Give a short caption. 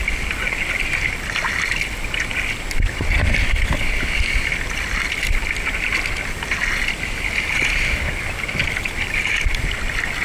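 Steady paddling in a racing kayak: the wing paddle's blades dipping and splashing in turn, with water rushing along the hull.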